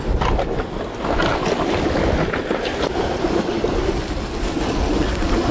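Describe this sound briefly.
Waves washing on a rocky shore, with wind buffeting the microphone. A few sharp clicks or knocks cut through.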